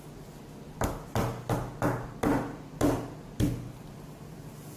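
A metal cake tin full of batter is knocked down on a table seven times in quick succession, about three a second, each knock with a short metallic ring. Tapping the tin settles the batter before baking.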